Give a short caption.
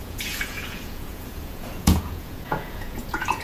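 Vinegar being poured into a large pickle jar packed with vegetables, faint liquid pouring and splashing in a few spells.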